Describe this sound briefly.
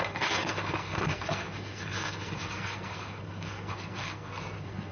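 Hands handling a model train car's box and clear plastic packaging: irregular rustling, rubbing and small clicks and taps, in two busier spells.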